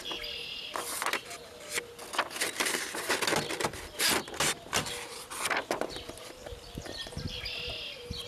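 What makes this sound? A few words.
birds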